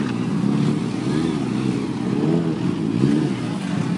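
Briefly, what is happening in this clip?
Motorcycle engine revving up and down over and over, its pitch rising and falling in quick repeated swells as the throttle is worked to hold a wheelie.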